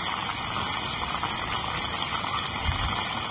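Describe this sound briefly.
A steady hiss throughout.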